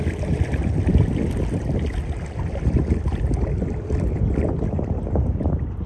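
Wind buffeting the microphone with a steady low rumble, over small splashes and water lapping against a kayak moving slowly through shallow marsh water.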